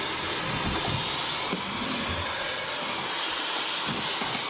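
Handheld cordless Dyson vacuum cleaner running steadily, a high, even rushing hiss, as it sucks up crumbs from a wooden floor.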